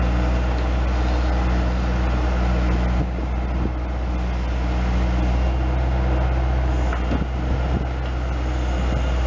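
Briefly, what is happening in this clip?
Bobcat S185 skid-steer loader's diesel engine running steadily under hydraulic load while it works a Bobcat 911 backhoe attachment. A few short, sharp knocks and scrapes come through as the bucket digs into soil and stones.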